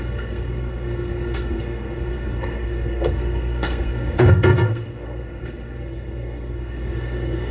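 A kitchen cupboard door shutting: one sharp knock about four seconds in, with a few light clicks before it, over a steady low hum.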